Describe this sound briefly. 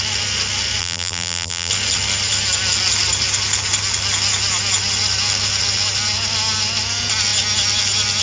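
A small handheld rotary tool running at high speed with a steady high-pitched buzz, its spinning wheel grinding against a diecast metal car body. Its pitch dips and recovers a few times as the wheel is pressed into the metal.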